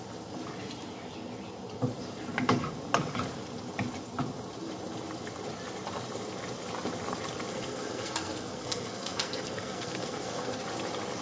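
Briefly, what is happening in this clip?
Minced-beef sauce simmering and bubbling in a frying pan.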